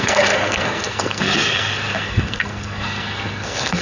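Swimming-pool water sloshing and trickling, with a faint steady low hum underneath.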